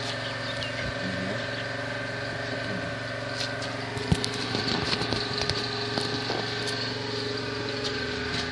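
A steady mechanical hum of a running motor, holding several fixed pitches, with scattered sharp clicks and crackles about three and a half to five and a half seconds in.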